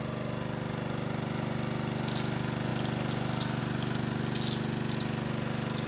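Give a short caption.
Small petrol engine of a portable water pump running steadily at constant speed, pumping water out of the pond through a hose.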